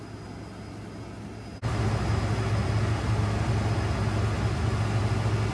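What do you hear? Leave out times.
John Deere combine's diesel engine idling steadily while the machine stands stopped for repair.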